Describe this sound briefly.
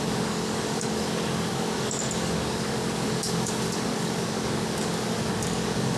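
LCD separator machine running with a steady hum while a cutting wire is wound off a spool and drawn through the adhesive between a phone's display and touch glass, with a few faint squeaks and ticks from the wire.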